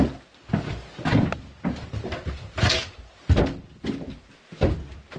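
Footsteps thudding on a wooden floor and then up wooden stairs, a step about every half second.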